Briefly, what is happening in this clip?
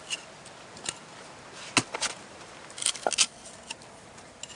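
A kitchen knife cutting fruit and vegetables held in the hand, with pieces dropping onto leaves in a clay pot.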